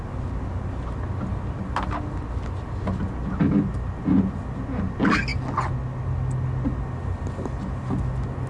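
Chamois cloth being wiped over a wet, freshly rinsed yacht hull to dry it, giving several short squeaks and rubs, over a steady low hum.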